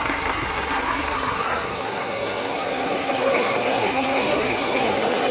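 Engine running steadily at a constant speed, with a steady low hum settling in about two seconds in.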